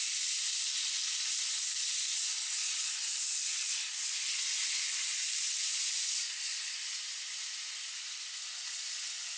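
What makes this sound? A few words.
hiss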